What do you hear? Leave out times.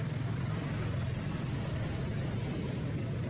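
A loud, steady drone of a motor running, with a low hum that stays unchanged throughout.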